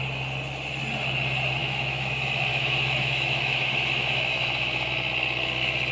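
Belarus 510 tractor's diesel engine running at a steady, unchanging note.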